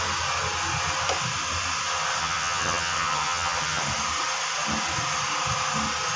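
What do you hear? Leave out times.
Steady hissing noise with a few faint knocks and scrapes of a wooden spatula against a steel pot of fried rice.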